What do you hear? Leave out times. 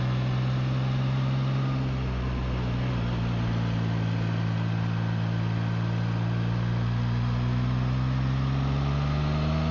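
Triumph Trident 660's inline three-cylinder engine pulling under way, its pitch climbing in steps as the bike accelerates through the gears.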